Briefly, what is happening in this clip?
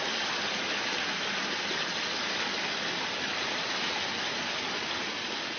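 Steady, even hiss, like rushing water or static, with no rhythm or distinct events.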